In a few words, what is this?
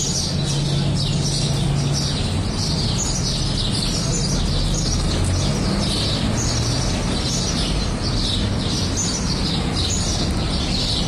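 bird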